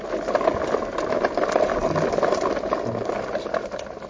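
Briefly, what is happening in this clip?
Plastic toy truck and its trailer rattling and clattering steadily as their hard plastic wheels roll over rough concrete, with a kitten riding in the bed.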